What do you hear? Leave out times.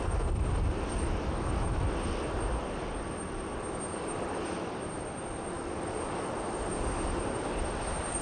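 Boeing 737-800's CFM56 jet engines running steadily at idle, a continuous rush with a thin high whine.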